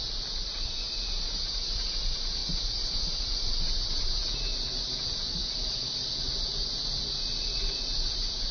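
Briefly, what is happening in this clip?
Steady, high-pitched chorus of insects in summer woods: several shrill tones layered together, unbroken.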